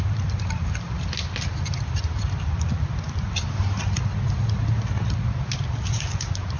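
Wooden sticks being pushed and wedged into a tight upright bundle of green-wood poles: scattered small clicks and scrapes of wood on wood, over a low steady rumble.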